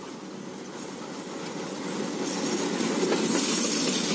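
Express train headed by two ALCO diesel locomotives approaching and passing: the locomotives and the wheels on the rails grow steadily louder, loudest from about two seconds in as the locomotives go by.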